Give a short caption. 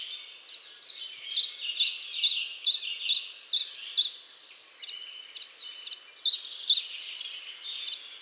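Songbirds singing.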